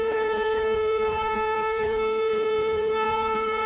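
A shofar (ram's horn) blown in one long, loud blast on a single steady note.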